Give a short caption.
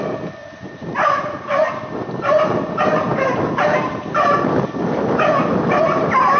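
Pack of beagles baying as they run a cottontail rabbit's trail.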